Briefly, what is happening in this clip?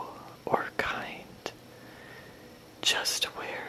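Close-miked whispering of a poem read aloud.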